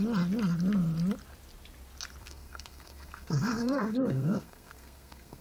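Sphynx cat eating raw meat and vocalizing with its mouth in the food: two stretches of a low, wavering warble that wobbles up and down in pitch, one at the start and one about three and a half seconds in. Soft chewing clicks come between them.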